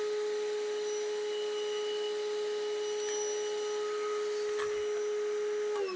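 Hercules 20V cordless half-gallon wet/dry vacuum running with a steady whine while it sucks up nails, with a faint click a little before the end. It is switched off near the end, and the motor winds down with a falling pitch.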